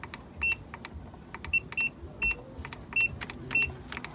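Buttons on a pay-as-you-go gas meter's keypad being pressed, each press a click, most with a short high beep. About six or seven beeps come at uneven intervals as the gas is switched on.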